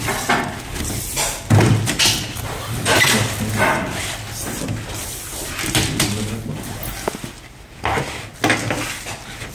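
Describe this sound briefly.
Plastic strips and frame profiles for mosquito nets clattering and knocking on a workbench as they are handled: a scatter of irregular knocks and rattles.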